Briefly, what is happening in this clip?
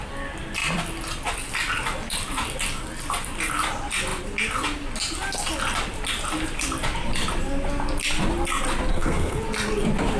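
Close-miked eating by hand: wet chewing and lip-smacking clicks as fried tilapia and rice are eaten.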